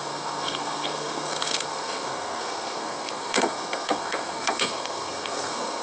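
Hose-clamp pliers working the spring clamp on a car's radiator hose: about five sharp metallic clicks in quick succession a little past the middle, over a faint steady hiss.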